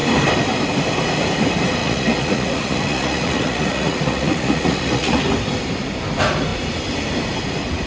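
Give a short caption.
JR Freight EH200 electric locomotive hauling a container freight train through the station.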